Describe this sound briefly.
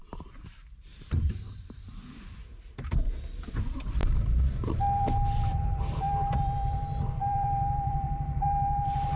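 Toyota Tundra pickup started from inside the cab: a run of clicks and knocks.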